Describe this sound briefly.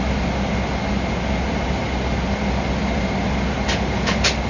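Steady, loud cabin noise inside a Boeing 777-300ER: a low rumble of its GE90 jet engines and the airflow, with a thin steady whine above it.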